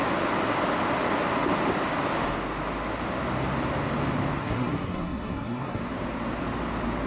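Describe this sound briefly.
Car interior noise: a steady hum while the car waits at a red light.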